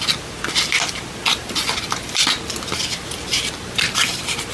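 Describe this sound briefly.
Wooden spoon stirring and scraping against the sides of a stainless steel electric pressure-cooker pot full of soup.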